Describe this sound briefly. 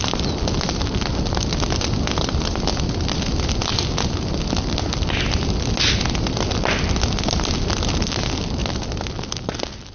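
Fire burning.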